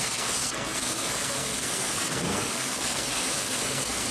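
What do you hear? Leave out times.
Kitchen work noise.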